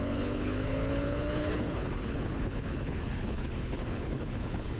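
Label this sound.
motorcycle engine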